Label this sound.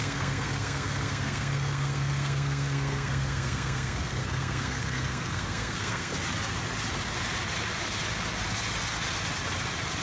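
sprinkler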